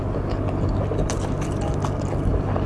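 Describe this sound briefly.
Close-up chewing and mouth sounds of a person eating nasi padang by hand, with scattered short clicks and smacks, over a steady low hum.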